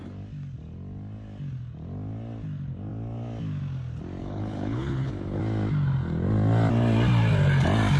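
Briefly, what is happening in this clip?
Dirt bike engine heard from on board, revving up and down as it is ridden.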